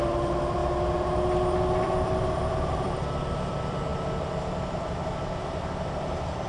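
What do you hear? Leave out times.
MAN NG 313 articulated bus with a Voith automatic gearbox under way.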